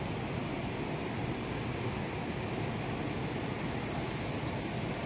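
Small forest waterfall and stream rushing over rocks: a steady, unbroken water noise.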